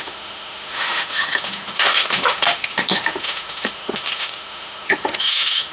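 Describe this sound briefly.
Pencil scratching on plywood and the clatter of a steel rule and tools being set down.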